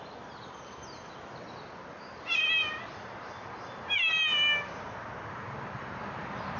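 A domestic cat meows twice, about a second and a half apart: a short meow about two and a half seconds in, then a longer one that falls in pitch.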